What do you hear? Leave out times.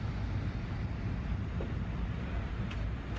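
Steady low rumble of a parked Boeing 787-8's passenger cabin.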